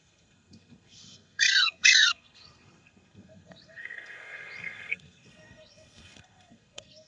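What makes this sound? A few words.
parakeet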